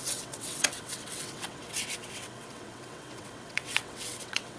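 A sheet of origami paper rustling and crinkling quietly as fingers fold it and press it flat, with a few short crisp ticks of the paper about a second in and again near four seconds.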